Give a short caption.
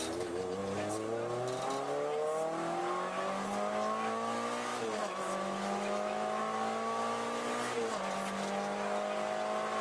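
Volkswagen Golf II GTI 16V rally car's 16-valve four-cylinder engine heard from inside the cabin, pulling hard through the gears.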